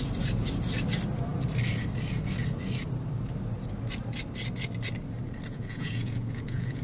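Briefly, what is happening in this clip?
Sandpaper rubbed by hand around the coolant core-plug (freeze-plug) bore of a Chevrolet Aveo's cast-iron engine block, in quick repeated scraping strokes that clean rust and pitting from the seat before a new plug goes in. A steady low hum runs underneath.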